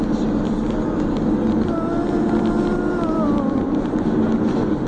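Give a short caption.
Steady road and engine noise inside a moving car's cabin.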